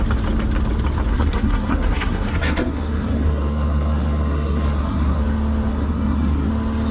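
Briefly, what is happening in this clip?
Excavator's diesel engine running steadily under the seat, heard from inside the operator's cab as the machine digs and lifts a bucket of sod and dirt.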